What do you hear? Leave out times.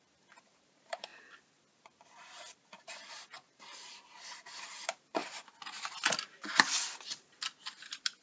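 Short rasping strokes of a Snail tape runner laying adhesive on the back of card panels, with paper rubbing and rustling as panels are handled and pressed down.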